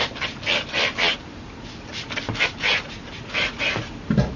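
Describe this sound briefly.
Spray bottle of disinfectant being pumped over bedding.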